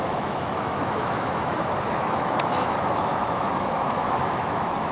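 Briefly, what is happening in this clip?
Steady outdoor background noise.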